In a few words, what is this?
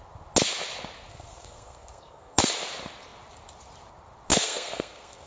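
rifle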